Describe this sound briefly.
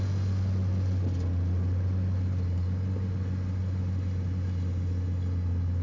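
Heavy construction machinery's diesel engine running steadily, its pitch rising and falling now and then as it works.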